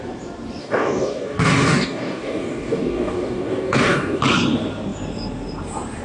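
A basketball thudding after a jump shot: four hits, the loudest about one and a half seconds in and two more close together around four seconds, as the ball meets the hoop and bounces on the concrete court, each hit echoing briefly under the metal roof.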